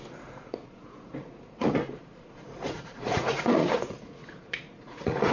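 A cardboard box being handled and opened: a few short scrapes and knocks of cardboard, with small clicks between them.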